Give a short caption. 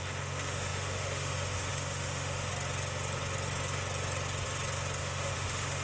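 An engine running steadily at a constant speed.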